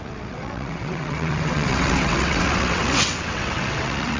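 Hino tour bus's diesel engine running as the bus pulls past close by, growing louder over the first two seconds, with a short, sharp hiss of its air brakes about three seconds in.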